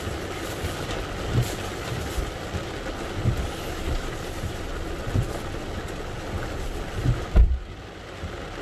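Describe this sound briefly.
Heavy rain on a car's windshield and body, heard from inside the car.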